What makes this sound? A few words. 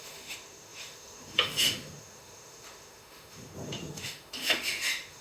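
spatula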